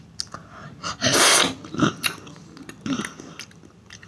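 A child's mouth sounds while eating a sour lemon: wet smacks and clicks of chewing and sucking, with one loud, short rush of breath about one and a half seconds in and a smaller one near the end.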